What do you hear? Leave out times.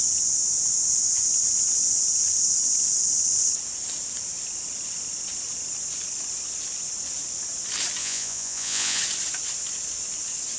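Insects droning steadily in a high-pitched, unbroken chorus.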